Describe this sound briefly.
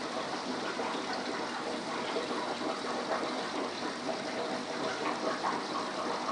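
Steady rush of running water in a fish tank, with small quick flickers of splashing through it: the tank's filtration or aeration running.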